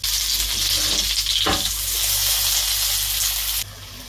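Butter sizzling and crackling in a nonstick frying pan. The sizzle starts just after the beginning and cuts off abruptly about four seconds in.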